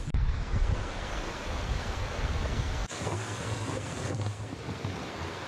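Steady rush of running water from a waterfall splashing into a pool and a shallow rocky stream. Wind rumbles on the microphone for the first three seconds or so, then drops away.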